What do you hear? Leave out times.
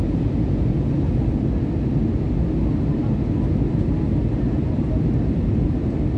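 Jet airliner cabin noise heard from a window seat during the descent to land: a steady low rumble of the engines and the airflow over the fuselage.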